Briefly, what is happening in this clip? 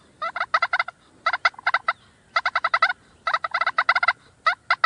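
Eastern wild turkey gobblers gobbling over and over in the dim light.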